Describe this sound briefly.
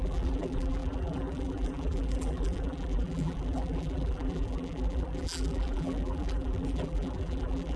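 A steady low rumble.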